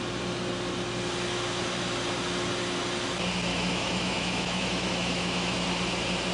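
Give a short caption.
Table saw running steadily, with its overhead dust-collection hood drawing air.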